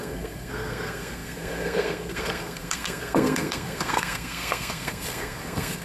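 A few scattered sharp clicks and light knocks, bunched about two and a half seconds in, over a low steady hum: handling and movement noise as the camera is carried about.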